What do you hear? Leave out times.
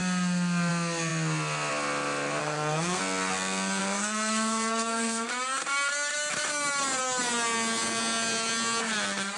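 Fein MultiMaster oscillating multi-tool buzzing as its blade cuts through a wooden carpet tack strip by the skirting board.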